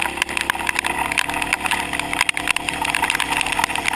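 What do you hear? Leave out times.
Kawasaki KFX700 ATV's V-twin engine running under the rider's throttle, its pitch rising and falling, beneath a dense, rapid crackle of rain and hail striking the waterproof camera housing.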